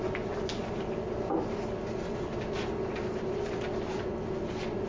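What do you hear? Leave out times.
A steady room hum with scattered light clicks and knocks of small objects being handled on a table.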